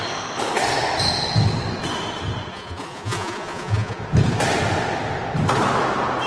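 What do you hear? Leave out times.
A squash rally.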